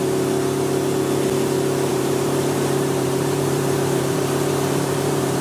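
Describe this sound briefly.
A powerboat's engine runs steadily at cruising speed.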